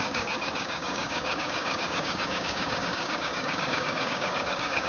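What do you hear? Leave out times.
Garden-railway model train running along outdoor track, heard from a camera riding on board: a fast, even mechanical rattle of its wheels and drive on the rails.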